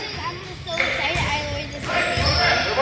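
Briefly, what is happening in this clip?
Indoor basketball game: a ball bouncing on the hardwood court, sneakers squeaking in quick high chirps, and players' voices, all echoing in the gym.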